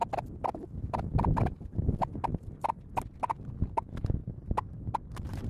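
Hand tool working the refrigerant service valves and fittings of an air conditioner's outdoor unit: a string of short, sharp clicks at irregular spacing, about three a second. A brief rustle of movement near the end.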